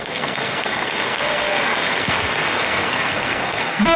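A large congregation applauding, swelling over the first second and then holding steady.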